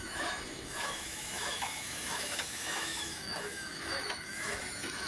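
Rudder steering wire being pulled through a small drilled hole in the wooden hull: a steady hiss of the wire sliding and rubbing through the wood.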